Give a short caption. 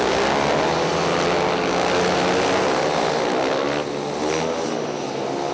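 Several 500cc single-cylinder speedway motorcycles racing at full throttle, their engine pitch wavering as the riders work the throttle through the turn.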